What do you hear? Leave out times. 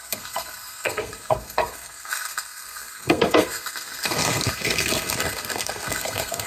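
A plastic spatula scraping and knocking against a glass baking dish, and a plastic bag rustling as baby carrots are poured and tumble into the dish. A steady sizzle of salmon frying in a cast-iron skillet runs underneath.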